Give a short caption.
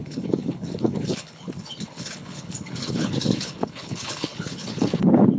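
Hooves of a two-horse team thudding irregularly on soft arena dirt as the horses pull a wagon.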